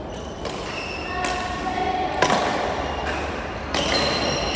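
Court shoes squeaking on a wooden sports-hall floor, with several sharp smacks of badminton play, echoing in the large hall.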